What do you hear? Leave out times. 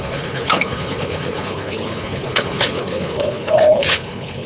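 Small steel carburetor screws and parts clicking and tapping as they are handled and set down on a metal paint-can lid, a few separate sharp clicks.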